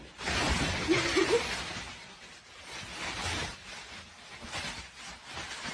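Thin plastic carrier bag crinkling and rustling in repeated surges as it is handled with a cat getting into it.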